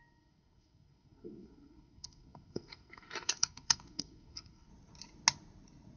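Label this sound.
phone alert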